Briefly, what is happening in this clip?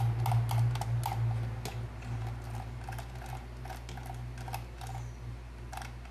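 Plastic three-slot manual knife sharpener being handled.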